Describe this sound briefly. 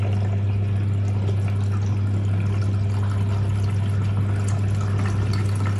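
Bosch front-loading washing machine on its wool cycle: the drum turns slowly with water sloshing over a steady low hum as it distributes the load before the final spin.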